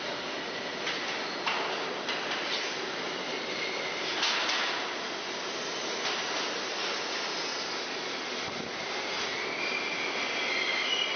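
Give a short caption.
R32 New York City subway train pulling into a station: a steady rumble of steel wheels on rail, with a few sharp clacks over rail joints.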